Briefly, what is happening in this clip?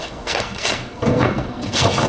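A few short knocks and clunks.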